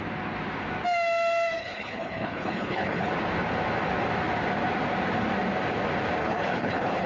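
VL11 electric locomotive sounding one short, high horn blast about half a second in, the loudest sound here. After it comes the rumble of the approaching freight train, growing steadily louder.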